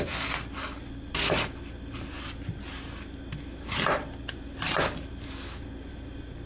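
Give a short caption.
Kitchen tap running into a sink as produce is rinsed by hand under the stream, in two stretches.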